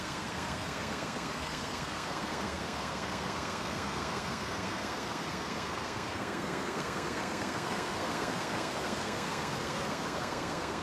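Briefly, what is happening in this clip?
Mountain stream rushing over boulders and small cascades.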